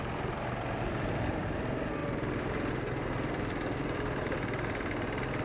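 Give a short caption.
Go-kart engines running loud and steady under throttle, heard from aboard a kart among other karts on the track.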